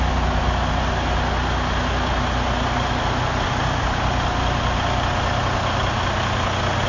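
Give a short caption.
Diesel engine of a 2010 Western Star 4900 heavy truck idling steadily, a low continuous hum.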